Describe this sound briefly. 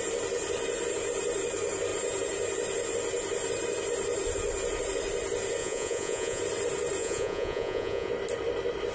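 Steady mechanical hum with a hiss over it, most likely the model tow truck's boom drive or pump running.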